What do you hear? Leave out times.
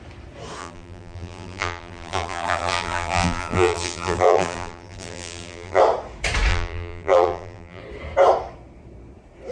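American bully dogs barking and yipping during rough play, with some whimpers.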